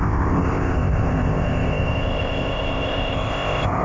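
Street traffic with a motor vehicle engine running close by, a steady low hum. A thin, high, steady tone joins about half a second in and stops shortly before the end.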